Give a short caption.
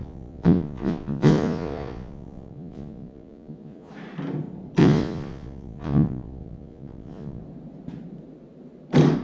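Cordless power driver spinning the nuts off a car spoiler's mounting studs from the underside of the trunk lid, running in a series of short bursts with metallic knocks.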